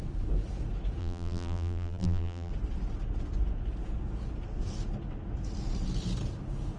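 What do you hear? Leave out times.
Car cabin noise while driving on wet pavement: a steady low rumble of engine and tyres.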